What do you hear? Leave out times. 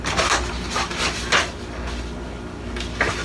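Pages of a large picture book being turned and handled: a few short paper rustles and flaps.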